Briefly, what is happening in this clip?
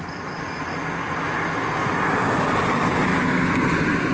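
A car driving past on the road.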